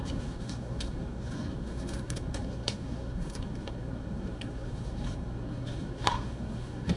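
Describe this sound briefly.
Scissors snipping.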